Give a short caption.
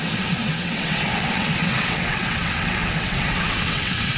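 Freefall wind rushing over the jumper's camera microphone during wingsuit flight: a loud, steady rush.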